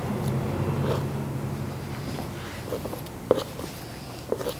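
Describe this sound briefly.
Hair-cutting shears snipping through wet hair: a handful of short, sharp snips spaced irregularly.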